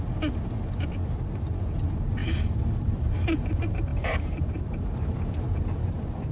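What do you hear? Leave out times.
Steady low rumble of a taxi driving, heard from inside the cab, with scattered short squeaky or sharp sounds over it.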